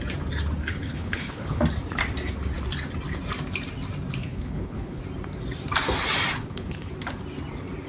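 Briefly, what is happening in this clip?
Raccoon dabbling its paws in a plastic bowl of water: small splashes, drips and clicks of water and plastic as it handles watermelon pieces.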